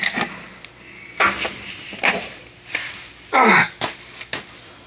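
A few faint clicks and knocks, and a short breathy sigh from a person about three and a half seconds in that falls in pitch.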